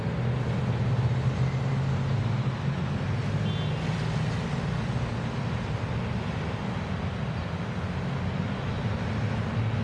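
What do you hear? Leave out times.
Steady city street traffic: a continuous low drone of vehicle engines whose pitch shifts slowly as traffic idles and moves, with a few brief higher sounds in between.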